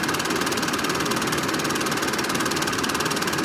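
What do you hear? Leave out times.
Movie projector running steadily: an even mechanical whir with a faint steady hum in it, unchanged across the changing shots.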